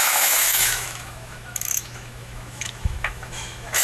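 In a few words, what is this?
ratchet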